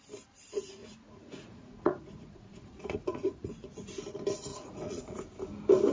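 Hands pressing and handling a dented metal fragrance tin to push the dent out: irregular scraping and rubbing, a sharp click about one and a half seconds in, and a louder burst of handling near the end.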